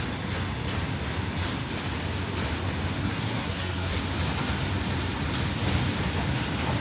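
Freight train of covered goods wagons rolling past on the track, a steady low rumble of wheels and wagon bodies that does not let up.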